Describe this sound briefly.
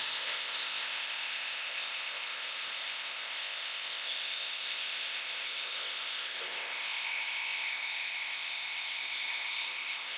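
WORX Hydroshot 40-volt cordless pressure washer triggered on, its electric pump whining steadily under a dense hiss of the water jet spraying.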